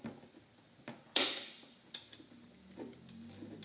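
External hammer and lock of an antique Lancaster 16-bore side-by-side hammer shotgun being worked by thumb. There are a few small metallic clicks and one sharp snap with a brief ring about one and a half seconds in.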